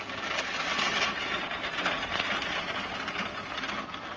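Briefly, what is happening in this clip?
Heavy downpour.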